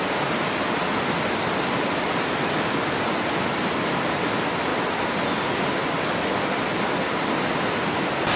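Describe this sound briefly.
Waterfall rushing, a steady even noise of falling water.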